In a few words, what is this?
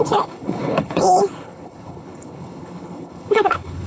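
voice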